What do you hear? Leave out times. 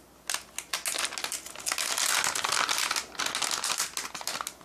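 Foil-lined plastic snack pouch crinkling in the hands as it is picked up and opened. The crinkling comes in repeated bursts with short pauses between them.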